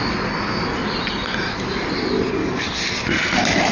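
Domestic pigeons cooing softly, with wing flutters and rustling about three seconds in.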